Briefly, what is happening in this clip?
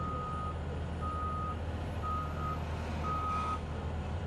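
CAT 966M wheel loader's diesel engine running under load.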